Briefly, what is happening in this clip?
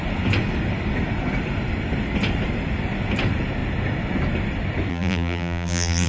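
Train of bulk hopper wagons rolling slowly by, pushed by an ST44 diesel locomotive.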